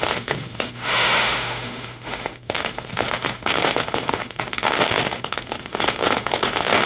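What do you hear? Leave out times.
Dry grit and debris crunching and crackling in irregular, close-up bursts that swell and fade, over a faint steady low hum.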